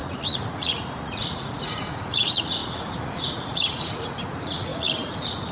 New York, NY, USA - The Seuffert Bandshell
The sound of birds recorded in front of the Seuffert Bandshell - a curved surface designed to reflect sound outwards in one direction.